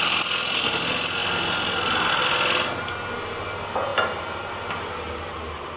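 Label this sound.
wood lathe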